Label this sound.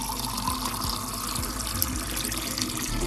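water tap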